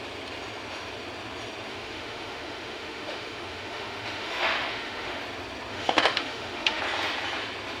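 Small steel engine parts clinking and scraping against the aluminium crankcase of a Modenas Kriss 110 engine as it is taken apart by hand, over a steady background hiss. The loudest part is a quick cluster of sharp metallic clicks a little past the middle, then a single click and about a second of scraping.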